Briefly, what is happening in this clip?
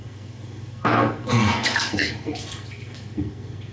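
Water splashing at a bathroom sink.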